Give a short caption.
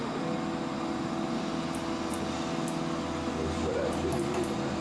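Small CNC mill running a cutting program on a slingshot frame.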